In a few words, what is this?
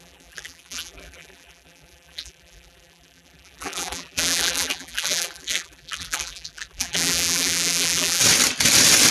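plastic bag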